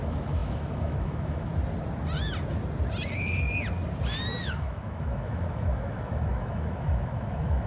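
Wind rumbling on the microphone, with three short high-pitched cries, each rising then falling, about two and a half to four and a half seconds in.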